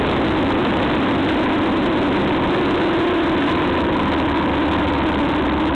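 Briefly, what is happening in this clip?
Heavy wind rush over the microphone with a motor vehicle's engine running steadily at road speed.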